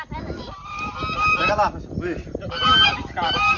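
A person's voice letting out two drawn-out, high-pitched cries without clear words, the pitch bending up and down, the second one louder.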